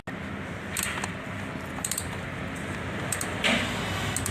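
Socket wrench on a Volkswagen Amarok's oil filter housing cap, being worked to loosen it: a few short metallic clicks in twos and threes, then two longer scrapes near the end.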